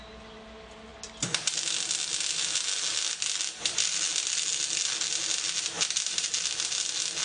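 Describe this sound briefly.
Aluminium MIG welding with a spool gun, probably on minimum current.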